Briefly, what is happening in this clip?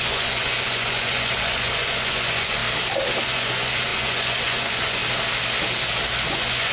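Sliced bitter gourd (ampalaya) sizzling as it stir-fries in a frying pan, with a steady hiss of frying.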